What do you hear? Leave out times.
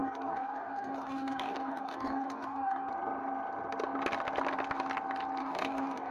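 Twin-shaft shredder running with a steady whine from its drive.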